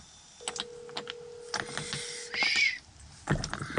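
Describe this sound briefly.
Wooden Jenga blocks clicking and knocking against each other as they are stacked into a tower by hand.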